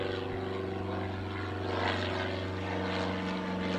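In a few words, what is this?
propeller aircraft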